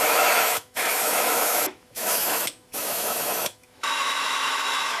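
Airbrush spraying paint: a hiss of air and paint in five bursts of roughly a second each, with short breaks between them. The last burst tails off near the end.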